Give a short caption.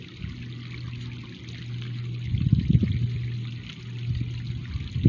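Shallow stream of water trickling and running over mud and rocks, a steady hiss.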